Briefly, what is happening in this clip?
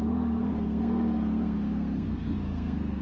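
ATV engine running under way on a dirt trail, its revs rising and falling again and again with the throttle.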